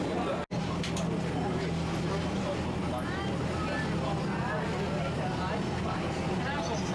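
Steady low hum of jet airliner engines at low power, with people talking in the background. The sound drops out briefly about half a second in, then resumes.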